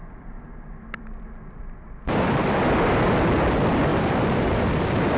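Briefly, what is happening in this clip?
Car driving, recorded through a tiny keychain spy camera's microphone: a steady low road and engine rumble.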